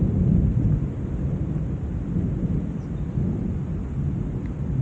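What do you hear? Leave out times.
Heavy rain pouring steadily.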